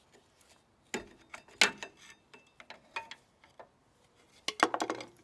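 Sharp metal clicks and clinks, some with a short ring, as a screwdriver pries at a rear brake pad rusted fast in its caliper bracket and the pad is worked loose. There is one strong clink about two seconds in and a quick run of clinks around five seconds.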